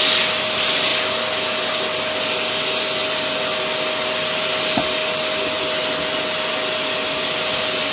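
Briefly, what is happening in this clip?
Tacklife PVC01A wet and dry vacuum cleaner running as a blower, air rushing out of its hose over a steady motor whine.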